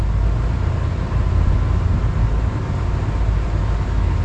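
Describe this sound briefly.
A low steady rumble.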